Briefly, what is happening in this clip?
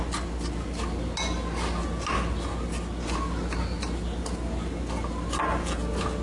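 Metal spoon clinking against a cut-glass bowl while stirring crushed cookie crumbs with melted butter.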